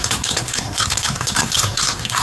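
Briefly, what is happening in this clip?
A spoon clicking rapidly and continuously against the sides of a glass measuring jug while stirring, dissolving stock cubes into just-boiled water to make chicken stock.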